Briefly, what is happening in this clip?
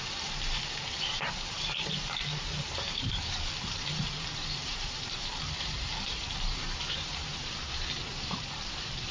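Turtle doves frying in foaming melted butter in a frying pan: a steady sizzle.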